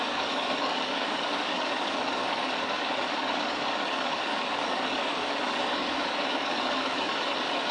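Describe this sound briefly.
Milling machine running steadily with a 3 mm end mill cutting a keyway into a brass workpiece in shallow passes of about 0.05 mm. An even, unbroken machine whir with several steady tones.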